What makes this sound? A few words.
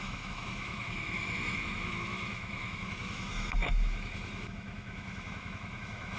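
ATV engine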